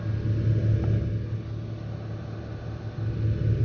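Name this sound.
car engine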